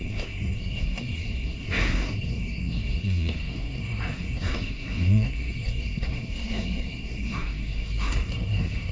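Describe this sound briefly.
Steady high chirping of crickets runs on throughout. Over it come scattered soft scrapes and clicks of young coconut flesh being scraped out of its shell.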